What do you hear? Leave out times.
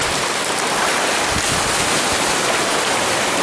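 Steady rush of shallow water: small surf waves washing over sand where a muddy stream runs out into the sea.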